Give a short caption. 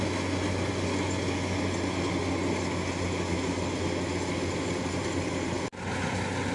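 Tracked rice combine harvester's diesel engine running steadily under load while it cuts and threshes standing rice.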